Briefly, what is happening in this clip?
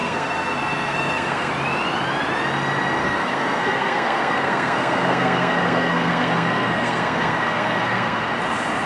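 Metro-North electric multiple-unit train accelerating away, its traction motors giving a high steady whine over a rush of running noise.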